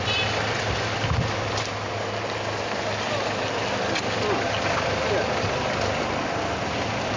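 A van's engine and road noise as it drives off close by, with scattered voices of people around it. The sound cuts off suddenly about half a second before the end.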